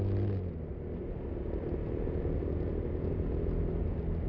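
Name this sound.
motorcycle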